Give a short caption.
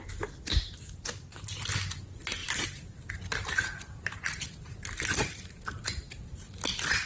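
Hands handling soft clay and plastic cases: sticky tearing and crackling as clay is pulled apart, with sharp clicks of plastic. The sounds come thick and fast.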